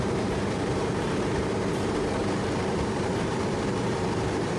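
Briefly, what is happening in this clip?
Briggs & Stratton Vanguard 23 hp V-twin engine and propeller of an ultralight running steadily in flight, heard from inside the cockpit as a steady drone.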